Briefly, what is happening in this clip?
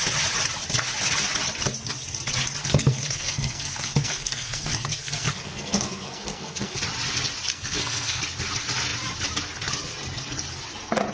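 Kitchen tap running into a plastic bowl of water in a stainless steel sink, with splashing and sloshing as hands rub and rinse small fish and later cut vegetable pieces.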